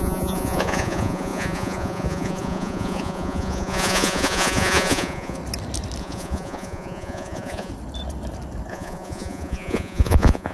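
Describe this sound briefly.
Long-tailed macaques eating peanuts, with faint crunching and small rustles.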